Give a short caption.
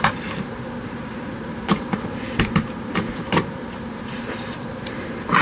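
Small plastic clicks and clatters as a battery is fitted into a battery-powered toy train engine.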